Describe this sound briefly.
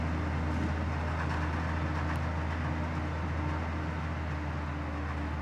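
The 6.7-litre six-cylinder diesel of a NOE 170-6R forestry skidder running steadily while its crane works a hardwood log in the grapple, with several sharp knocks of wood and steel.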